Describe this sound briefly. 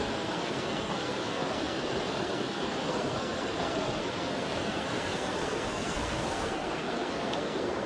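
Whitewater of river rapids rushing over rocks, heard up close and steady. It starts abruptly a moment in.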